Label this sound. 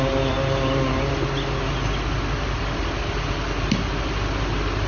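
singing voice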